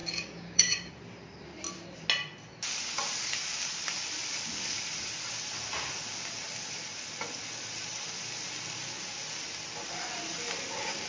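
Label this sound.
frying garlic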